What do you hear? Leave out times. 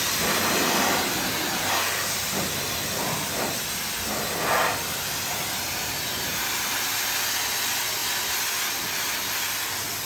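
Pressure washer jet spraying a car wheel and tyre, rinsing off soap foam: a steady hissing spray that swells briefly a few times.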